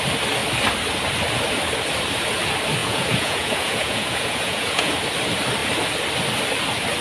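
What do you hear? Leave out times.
Fast-flowing river water rushing steadily, with a few faint clicks.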